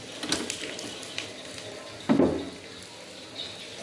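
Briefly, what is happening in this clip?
Kitchen clatter over a low steady hiss: dishes, pots and utensils knocking and scraping.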